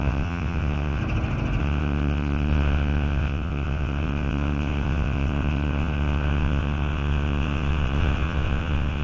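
Helicopter engine and rotor running, heard from inside the cabin: a loud, steady drone with a fine rhythmic chop.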